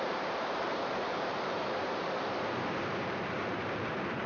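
Falling water of a large waterfall, rushing as one steady, unbroken noise.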